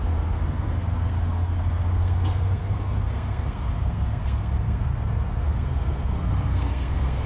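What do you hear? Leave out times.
Vehicle engine idling: a steady low rumble, with a few faint ticks on top.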